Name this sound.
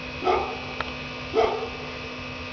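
dog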